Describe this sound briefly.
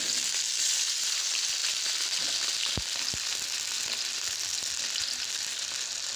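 Potato chunks sizzling as they fry in hot oil in a wok.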